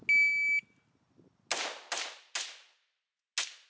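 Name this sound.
rifle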